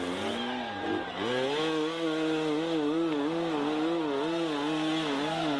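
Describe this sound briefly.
Enduro motorcycle engine revving up and down in quick repeated swings.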